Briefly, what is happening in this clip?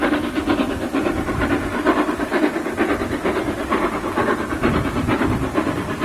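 Steam train running away into the distance, the locomotive's steam and the wheels on the track slowly fading.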